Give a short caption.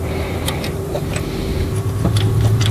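Hand tools working bolts by hand: a run of quiet, irregular metallic clicks and ticks over a faint steady hum.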